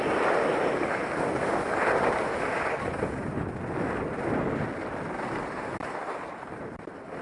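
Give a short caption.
Wind rushing over a head-mounted camera's microphone together with skis hissing and scraping over snow, swelling and easing in waves as the skier links turns down the slope. A couple of brief knocks stand out about a quarter and half way through.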